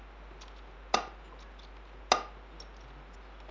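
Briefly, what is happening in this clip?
Hydraulic bottle jack in a homemade press being pumped by hand.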